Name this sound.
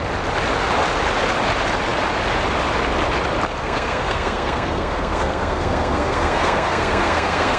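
wind and waves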